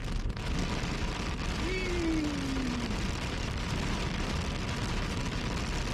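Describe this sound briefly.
Heavy rain hitting a moving car's windshield and roof, heard from inside the car as a steady, even hiss.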